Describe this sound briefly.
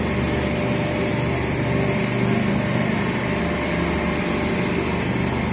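Small three-phase induction motors, started in sequence through contactors and a timer, running with a steady electrical hum and whir.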